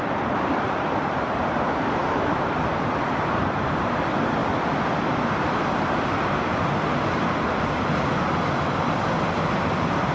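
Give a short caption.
Steady rumble of a Tyne and Wear Metrocar electric train approaching along the track, blended with road traffic, growing slightly louder.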